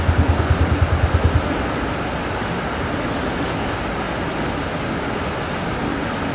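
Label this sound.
motor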